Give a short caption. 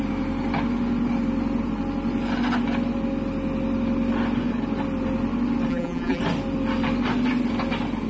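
JCB backhoe loader's diesel engine running steadily under work, with a steady whine for most of the first two-thirds.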